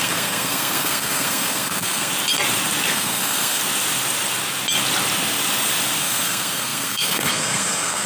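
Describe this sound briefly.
Maida namkeen pieces deep-frying in hot oil in a steel kadhai: a steady sizzle, with a few sharp clicks scattered through it.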